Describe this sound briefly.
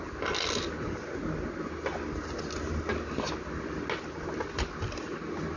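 Small plastic and metal Beyblade parts clicking and clacking against each other and onto a wooden table as the top is taken apart and the pieces set down.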